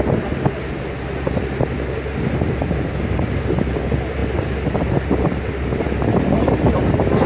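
Wind buffeting the microphone, over the steady low hum of the motor yacht's engines cruising at slow speed.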